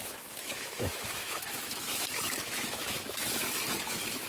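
Water hyacinth leaves and stems rustling and scraping as they are pushed aside by hand and brush the microphone, in an irregular run of crackles, with some water trickling.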